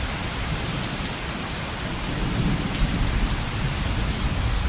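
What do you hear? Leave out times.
Steady rain falling.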